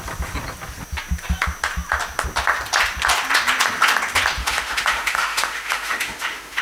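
Applause: many people clapping, the claps thinning out and dying away near the end.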